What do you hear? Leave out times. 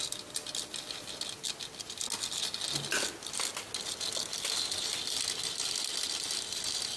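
Plastic Lego Ninjago spinners whirring as they spin on a hard tabletop: a steady high whir with scattered small clicks and knocks.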